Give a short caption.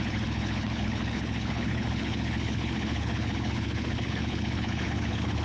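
Engine and road noise heard from inside a moving vehicle's cabin.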